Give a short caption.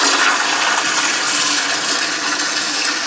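Zurn wall-mount toilet flushing through its flushometer valve: a loud rush of water that fades slowly, with a steady low tone running under it.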